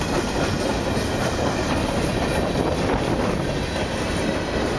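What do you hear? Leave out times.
Freight cars rolling past at close range: a steady rumble of steel wheels on rail, with clicking as the wheels cross the rail joints.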